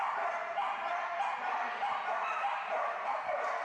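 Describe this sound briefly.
Many dogs barking and yipping at once in a steady, overlapping chorus, the excited barking of flyball dogs during a race.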